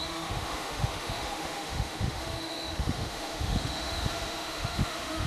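Multirotor drone hovering under position hold: a steady propeller hum with a faint high whine, and irregular low rumbles underneath.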